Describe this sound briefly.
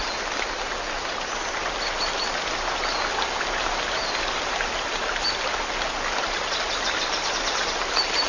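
Outdoor ambience.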